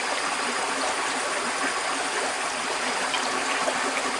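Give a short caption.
Shallow stream water flowing and trickling over rocks, a steady rush with no breaks.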